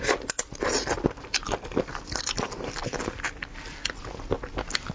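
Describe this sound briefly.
Close-miked eating of steamed chicken: chewing and mouth sounds with many irregular sharp clicks and smacks, and the meat being pulled apart by hand.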